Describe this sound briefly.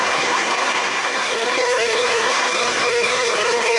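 Cable car winding machinery running: the big sheaves turning and steel haul cables racing over them make a loud, steady whirring rumble with a humming tone.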